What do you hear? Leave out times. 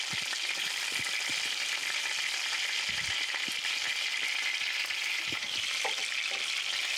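Large beef top round roast searing in hot lard, a steady sizzle with a few faint pops.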